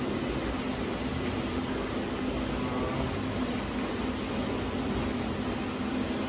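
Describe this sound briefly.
Steady mechanical drone: an even rushing hiss with a constant low hum under it, unchanging throughout.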